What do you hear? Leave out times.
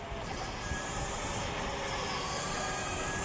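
Whine of a Sodi RSX electric kart's motor, its pitch rising and falling as the kart accelerates and slows. Short high tyre squeals come through the corners.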